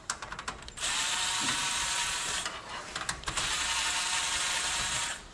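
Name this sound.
electric screwdriver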